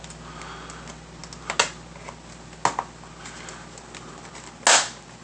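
Plastic clicks and small ticks as a small flathead screwdriver pries at the snap-in bottom cover of a Gateway GWTC71427-BK laptop, its retaining clips giving way. Three sharp clicks, about one and a half, two and a half and four and a half seconds in, the last one the loudest.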